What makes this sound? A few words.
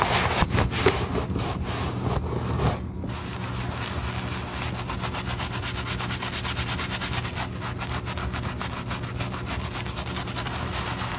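scrubbing brush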